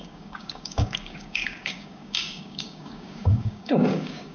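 Wooden spoon stirring thick simmering salsa in a stainless steel pot: a few irregular soft squelches and knocks, the loudest near the end.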